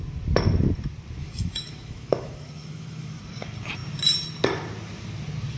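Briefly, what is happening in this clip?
Steel parts of a tractor power steering cylinder clinking and knocking together as they are handled, a series of sharp metallic clinks, some ringing briefly.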